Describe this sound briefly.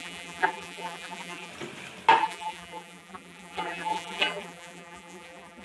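Hot oil sizzling in a nonstick kadai as fried potatoes are lifted out with a spatula, which knocks and scrapes against the pan several times.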